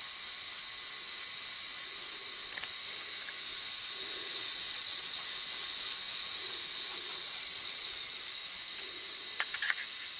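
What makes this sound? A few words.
toy motor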